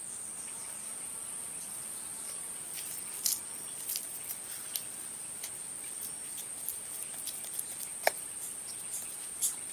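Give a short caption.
Hands patting, slapping and pressing wet clay mud into a stove wall.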